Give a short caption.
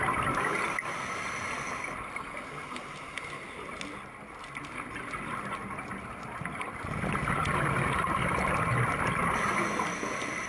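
Scuba regulator exhaust bubbles gurgling underwater as a diver breathes out.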